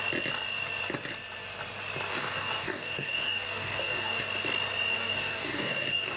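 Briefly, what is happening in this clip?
Breville electric hand mixer running steadily, its beaters creaming cold butter and sugar in a large bowl, with a high motor whine. The beaters knock irregularly against the bowl.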